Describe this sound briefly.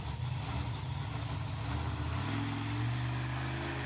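Swamp Thing monster truck's engine running loud with a deep rumble.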